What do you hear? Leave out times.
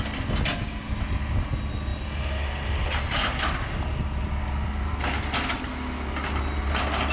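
John Deere trackhoe's diesel engine running steadily, with several short bursts of noise over it as the machine drops and shoves stumps and brush onto the pile.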